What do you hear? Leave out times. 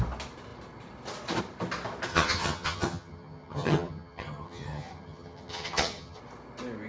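Kitchen handling noises.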